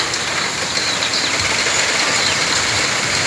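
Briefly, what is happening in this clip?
Bamboo stems and leaves rustling and creaking in the wind.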